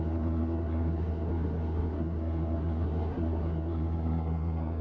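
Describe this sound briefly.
John Deere 50G compact excavator's diesel engine running steadily while the machine is worked.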